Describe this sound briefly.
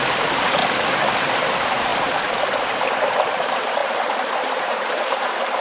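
A creek rushing steadily over rocks, a constant wash of water with no breaks.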